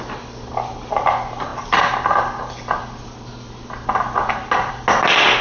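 Puppy nosing a Nina Ottosson dog puzzle, knocking its hard cylindrical pegs against the plastic board and the floor in irregular clacks and rattles. The loudest clatter comes near the end.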